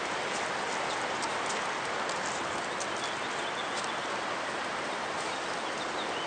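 Strong 50–60 mph wind blowing through bare treetops, a steady rush with scattered light ticks.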